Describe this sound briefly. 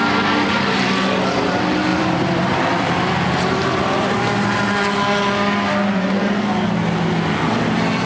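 Several four-cylinder dirt-track race cars running around the oval, their engines revving up and falling back and overlapping as they pass.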